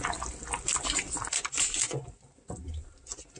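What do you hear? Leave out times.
A wooden spoon stirs chopped vegetables in water in a saucepan, with light scraping and knocking.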